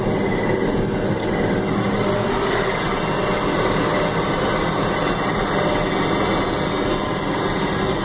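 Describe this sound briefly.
International Harvester 3788 tractor's diesel engine running steadily under load as the tractor drives across the field, heard from inside the cab.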